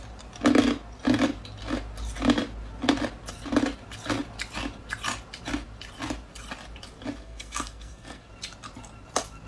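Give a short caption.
Hard clear ice being bitten and chewed, a steady run of sharp cracks and crunches coming in quick clusters.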